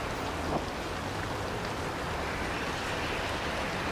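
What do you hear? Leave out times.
Ambient sound-art soundscape.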